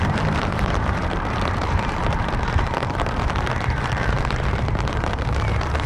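Low, steady hum of heavy trucks' diesel engines moving slowly, a Scania R450 tractor unit in front, with tyre noise and many small ticks of rain pattering.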